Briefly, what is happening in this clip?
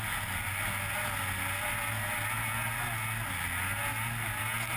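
Lynx Rave RE 600 snowmobile's two-stroke engine running hard along a bumpy trail, its pitch rising and falling as the throttle comes on and off.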